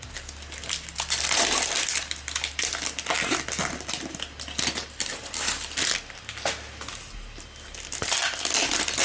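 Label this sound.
card pack wrapper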